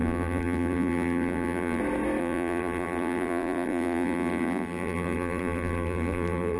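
Race truck engine heard from the in-car camera at racing speed, its pitch climbing and falling, with a brief drop in level about four and a half seconds in before it climbs again.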